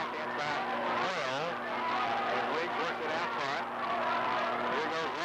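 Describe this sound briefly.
Basketball shoes squeaking repeatedly on a hardwood gym floor during play, over the steady noise of a large crowd of spectators talking and shouting.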